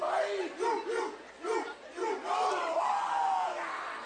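A group of voices chanting and calling out together in short, rhythmic shouts, about three a second, followed by longer held calls near the end.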